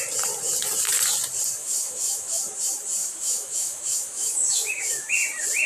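Insects chirping in a steady high pulsing, about four pulses a second, with a bird calling a three-note phrase at the start and again near the end. A short burst of clicks about a second in.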